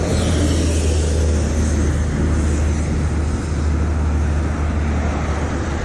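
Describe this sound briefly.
Steady wind noise on the microphone of a camera riding along on a moving bicycle, a low rumble that swells and eases.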